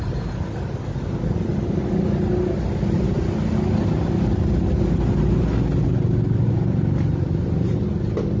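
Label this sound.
vehicle engine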